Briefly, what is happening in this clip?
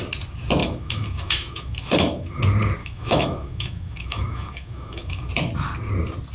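Snap-off utility knife blade cutting through the corner of a small paper notebook and its cover along a steel ruler.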